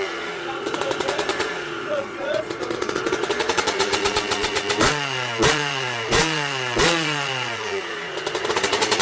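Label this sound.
dirt bike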